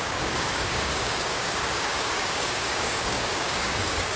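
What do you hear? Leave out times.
Dough snacks deep-frying in hot oil in a karai.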